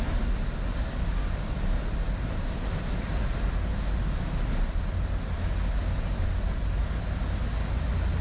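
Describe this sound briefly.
Northstar commuter train running, heard from on board: a steady low rumble that holds level throughout.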